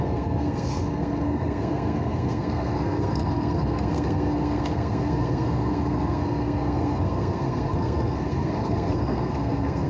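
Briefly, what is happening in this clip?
Steady engine drone and tyre noise of a vehicle driving on a wet highway, heard from inside the cab.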